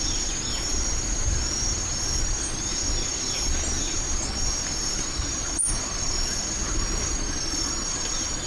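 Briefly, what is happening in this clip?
Forest ambience: insects trill steadily in a high, pulsing chorus.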